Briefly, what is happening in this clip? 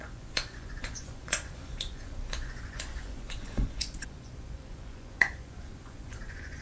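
A child quietly chewing chocolate.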